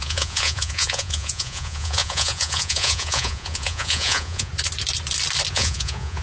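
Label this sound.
packaging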